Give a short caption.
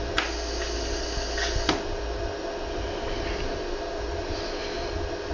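Pulsed jewelry laser welder firing single shots on a gold hollow earring, each pulse a sharp click.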